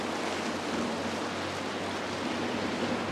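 Rough surf and breaking waves washing steadily, with wind on the microphone, and a faint steady low hum underneath.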